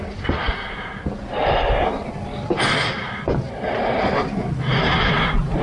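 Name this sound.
breathing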